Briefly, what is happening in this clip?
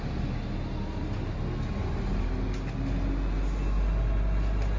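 Concrete mixer truck's diesel engine running, its pitch rising and falling as it revs.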